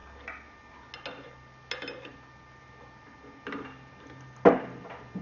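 Hydraulic fittings and hand tools being handled: irregular metal clinks and knocks, about seven in all, the loudest a little before five seconds in.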